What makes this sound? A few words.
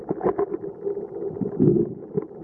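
water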